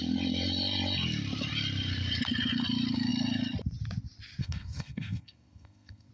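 YCF 150cc pit bike's single-cylinder four-stroke engine running under throttle as the bike rides along a dirt track, cutting off abruptly about three and a half seconds in. A few short low thumps follow.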